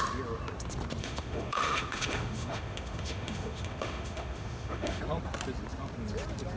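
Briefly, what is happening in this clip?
Pickleball paddles hitting a plastic pickleball during a doubles rally.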